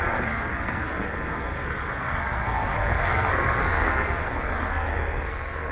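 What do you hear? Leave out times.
Wind buffeting the camera's microphone.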